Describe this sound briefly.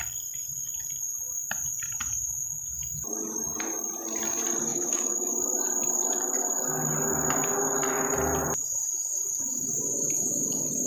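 Tropical forest insects keep up a steady, high-pitched drone.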